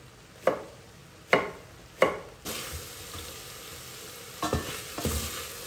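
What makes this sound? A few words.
frying pot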